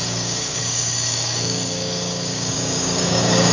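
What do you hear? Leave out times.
Homemade CNC milling machine running, its spindle turning an end mill that cuts a metal cam blank. The machining noise is steady.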